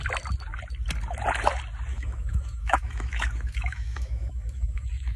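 A hooked crucian carp thrashing and splashing at the water's surface, in irregular bursts of splashes.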